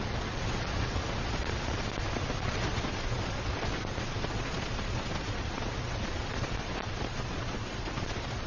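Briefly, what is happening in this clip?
Steady hiss with scattered faint crackles and a low hum: the surface noise of an old film soundtrack.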